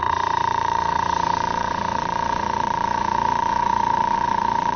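Meeden MD-AC200 airbrush compressor running steadily under pressure, a constant hum with a strong steady whine.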